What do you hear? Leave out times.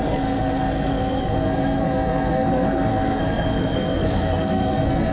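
DJI Phantom quadcopter's motors and propellers humming steadily, picked up by the camera on board.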